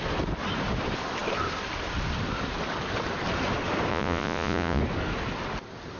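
Surf washing and foaming over a rocky shoreline, with wind buffeting the microphone. The rush dips briefly about five and a half seconds in.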